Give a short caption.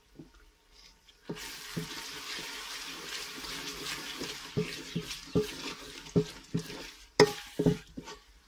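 Onion-tomato masala frying in oil in an aluminium pot while a wooden spoon stirs it, sizzling with repeated knocks and scrapes of the spoon against the pot.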